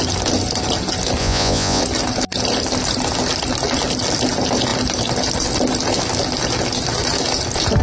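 Liquid running steadily through the hose of a miniature DIY fuel pump into a toy tractor's tank, a gushing hiss with small ticks. The sound drops out for an instant about a third of the way in.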